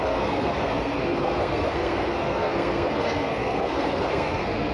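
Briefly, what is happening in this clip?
Express passenger train running through a station at speed without stopping.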